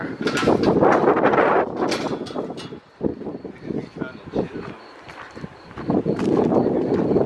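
Indistinct talking from people nearby. It fades to a quieter stretch with a few light scattered clicks midway, then picks up again near the end.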